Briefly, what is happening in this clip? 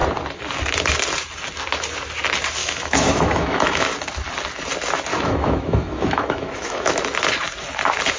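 Gym chalk mixed with cornstarch being crushed and crumbled: a continuous run of irregular crunches and crackles, some sharper and louder than others.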